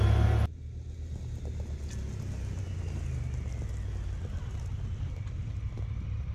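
Honda Pioneer 1000-5 side-by-side's engine under hard acceleration, heard from inside the cab, cutting off abruptly under half a second in. Then the steady, much quieter low rumble of a Pioneer's engine as the machine sits and creeps past, with some wind.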